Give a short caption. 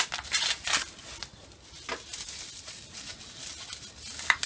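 Gift wrapping being torn open and crumpled by hand to unwrap a small package, in short crackles with pauses between them.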